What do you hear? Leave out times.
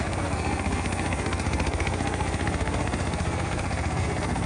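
Small single-cylinder diesel engine running steadily, driving a portable rice thresher by a flat belt, with the threshing drum spinning as rice stalks are fed into it.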